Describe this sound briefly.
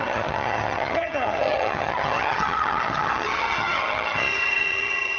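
Children's voices shouting and calling in an echoing sports hall, with thuds of a futsal ball on the hard floor.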